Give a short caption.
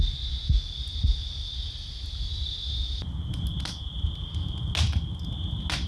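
Steady high-pitched chorus of night insects with an uneven low rumble underneath.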